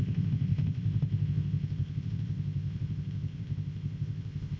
Sound effects > Other mechanisms, engines, machines
puhelin clip prätkä (9)
Supersport, Motorcycle